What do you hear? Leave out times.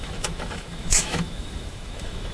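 Plastic cable ties being pulled tight through their ratchet heads.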